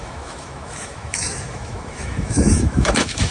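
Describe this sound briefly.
Hard plastic vacuum cleaner parts being smashed.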